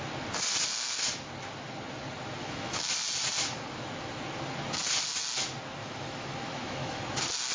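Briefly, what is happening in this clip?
MIG welding arc laying short tack welds on thin sheet steel.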